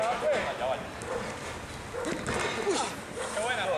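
Footballers' voices shouting and calling out to each other during play, with a few sharp knocks in between.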